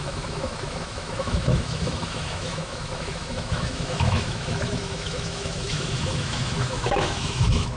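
Kitchen faucet running a stream of water onto frozen tomatoes in a colander in a stainless steel sink, a steady splashing rush that stops near the end. A few short knocks come through, the loudest about seven seconds in.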